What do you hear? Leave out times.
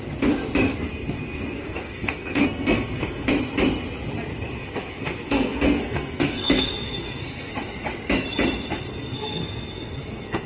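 Wheels of an E217 series train, towed unpowered by a locomotive, rolling slowly.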